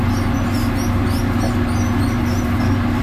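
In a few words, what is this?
rodent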